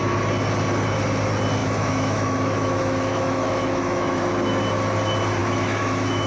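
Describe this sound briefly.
Large diesel engine of a crawler crane running steadily up close, a loud, even drone with a low hum and steady overtones.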